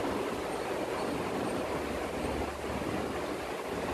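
Steady rushing background noise, even throughout with no distinct events.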